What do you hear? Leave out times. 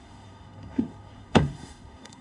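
Skoda Octavia hatchback's doors being handled.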